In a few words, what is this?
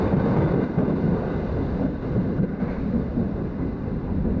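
metro train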